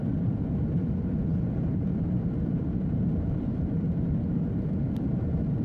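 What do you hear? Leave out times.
Cabin noise of a jet airliner on the ground, heard from a window seat over the wing: a steady, even low engine rumble that neither rises nor falls.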